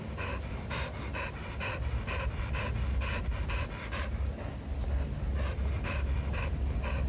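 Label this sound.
dog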